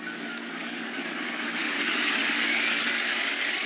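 A car passing close by: a smooth rush of tyre and engine noise that swells to a peak about two and a half seconds in, then eases off a little.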